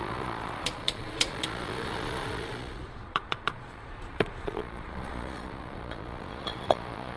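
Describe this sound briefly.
Hands fitting a cartridge oil filter into a car engine's filter housing: rubbing and scattered clicks and taps over steady background noise.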